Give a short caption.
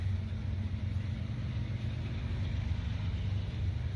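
Freight cars of a Union Pacific manifest train rolling past: a steady, even rumble of steel wheels on the rails.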